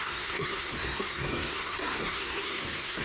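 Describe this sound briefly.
Soaked dried eggplant sizzling as it fries in a metal pot, stirred and turned with a spoon that scrapes and taps against the pot at irregular moments.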